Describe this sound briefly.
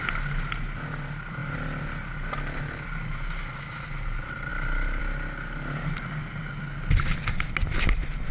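Husqvarna FE 350S four-stroke single-cylinder dirt bike engine running steadily as the bike rides a trail.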